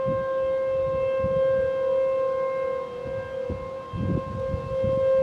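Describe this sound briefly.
Outdoor civil defense siren sounding a steady, unwavering tone.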